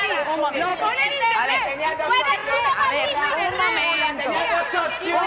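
Several people talking loudly over one another in a heated quarrel, a woman's voice among them, heard through a TV broadcast's sound.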